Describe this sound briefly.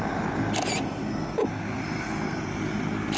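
Steady drone of a distant propeller aircraft engine.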